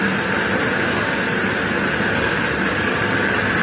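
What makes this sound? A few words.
frying oil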